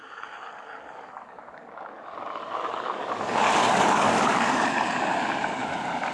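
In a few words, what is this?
vehicle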